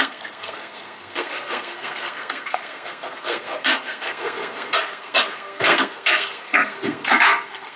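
Wooden paddle stirring curdling soy milk in an aluminium bowl, rubbing and scraping against the metal in irregular strokes that grow louder and quicker in the second half.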